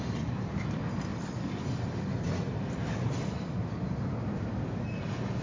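Freight train of open-top hopper cars rolling past close by: a steady, loud rumble of steel wheels on rail, with occasional clacks as the wheels pass over the rail joints.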